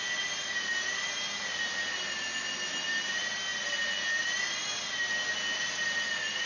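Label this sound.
RC helicopter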